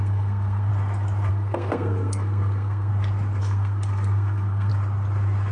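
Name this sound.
mug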